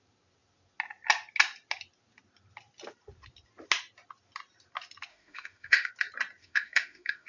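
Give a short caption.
Small clicks, taps and clatter of a plastic toy train being taken apart with a small screwdriver: parts and screws handled and set down on a hard table.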